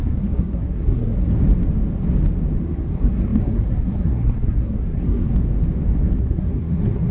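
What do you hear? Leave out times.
Inside the cabin of an Airbus A320 rolling on the ground before takeoff: a steady low rumble of the jet engines and the moving airframe, with a faint steady high whine.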